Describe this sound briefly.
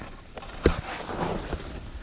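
Skis scraping and hissing over snow during a steep descent, mixed with wind rumble on a helmet-mounted GoPro's microphone.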